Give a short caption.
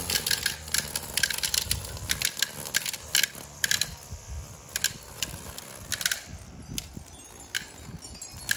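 String trimmer cutting grass, its spinning line clattering against grass and wood chips in a rapid, irregular run of sharp ticks over a faint motor hum.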